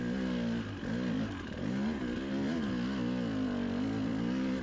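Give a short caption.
Husqvarna TE 300i two-stroke enduro motorcycle engine being ridden hard.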